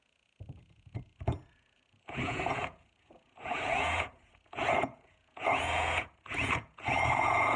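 Electric drill with a small twist bit boring a pilot hole into a steel axe head. After a few clicks about half a second in, the drill is run in a series of short bursts, each starting with a rising whine, and then runs steadily from about six and a half seconds in.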